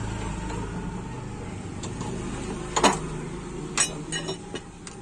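A few sharp metallic clinks and knocks, about two and a half seconds in and again around three and a half seconds in, as metal parts and tools are handled on a steel gas stove top, over a steady low hum.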